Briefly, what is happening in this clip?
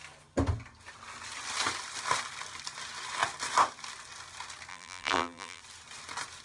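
Clear plastic packaging crinkling as it is handled, with about five sharp, loud crinkles spread through the handling.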